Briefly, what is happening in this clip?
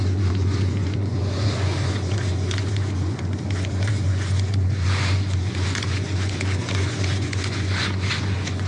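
A steady low drone with wind on the microphone, and scattered light clicks and ticks from a baitcasting rod and reel being handled.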